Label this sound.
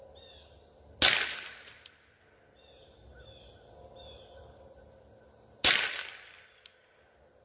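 rifle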